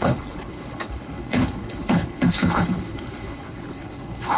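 Metal spoon knocking and scraping against a steel wok while stir-frying fried rice: a handful of sharp clanks, the loudest about one and a half seconds in, a quick cluster after it, and one more near the end.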